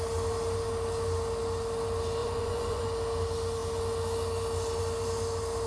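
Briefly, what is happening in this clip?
Laser cutter running as it cuts a wooden map sheet: a steady rushing of the machine's fans and air with a constant hum.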